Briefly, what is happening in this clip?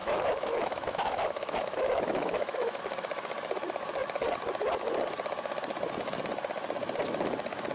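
Four-row combine harvester running while cutting rice: a loud, steady mechanical drone with a busy rattle from the engine and the cutting and threshing machinery.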